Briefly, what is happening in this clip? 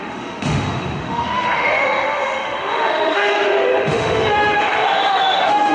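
A volleyball being struck and bouncing on a gymnasium floor, repeated sharp hits echoing in the large hall, with players' voices calling out.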